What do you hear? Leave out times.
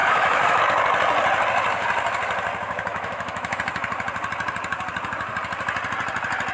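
Two-wheel power tiller's single-cylinder diesel engine chugging steadily under load as it drags a ladder leveller over ploughed soil.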